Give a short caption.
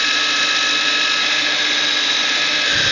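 Belt grinder running with a steady motor whine while a forged steel knife blade is ground against the abrasive belt.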